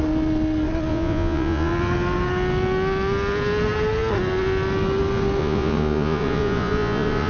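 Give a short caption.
BMW S1000RR's inline-four engine running at high revs under way, its note sagging and climbing again a few times as the throttle eases and opens, with sudden pitch steps at a few gear changes, over constant wind noise.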